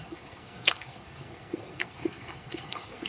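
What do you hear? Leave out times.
A person chewing santol fruit close to the microphone: faint, irregular wet smacks and clicks of the mouth.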